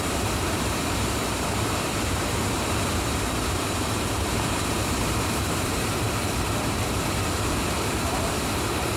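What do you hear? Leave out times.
Whitewater of the Clark Fork River at high flow rushing over a surfing wave, a loud, steady, even noise.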